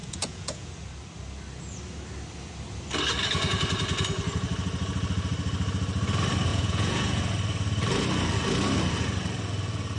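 A few clicks, then a scooter's single-cylinder engine running at idle; from about two and a half seconds in it grows louder as the throttle is opened, rising and falling in a couple of revs.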